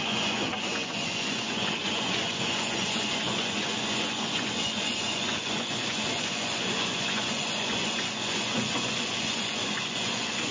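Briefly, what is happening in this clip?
Wood-cutting band saw running freely, belt-driven by an old diesel engine: a steady mechanical run with a constant high whine over it, no pauses or changes.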